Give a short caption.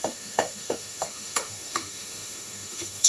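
Chicken and vegetables being stirred in a metal cooking pot.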